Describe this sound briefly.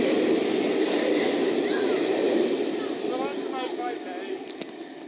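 The LNER A3 Pacific steam locomotive Flying Scotsman and its train of coaches pass close by at speed.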